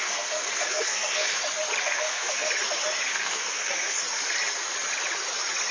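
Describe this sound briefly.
Steady trickle of running water in an aquarium.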